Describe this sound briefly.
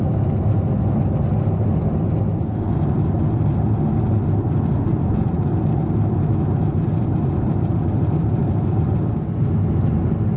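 Steady cabin noise of a Boeing 747-8 in cruise flight: a low, even rumble of engines and rushing air with a faint hum in it, shifting slightly in tone a few times.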